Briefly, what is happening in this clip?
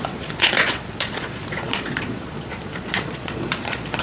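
Crinkling and rustling of plastic and foil sweet wrappers as they are handled, in irregular bursts of sharp crackles.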